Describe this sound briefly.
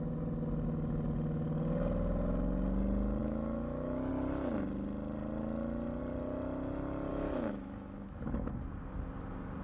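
Porsche Cayenne Turbo GT's twin-turbo V8 exhaust heard right at the tailpipes while driving. The note climbs with the revs and drops back at each upshift.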